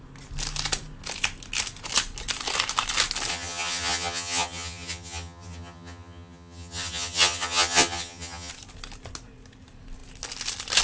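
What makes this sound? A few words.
card pack wrapper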